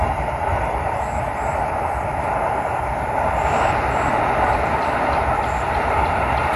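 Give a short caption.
Distant CC 201 diesel-electric locomotive, a GE U18C type, approaching along the line.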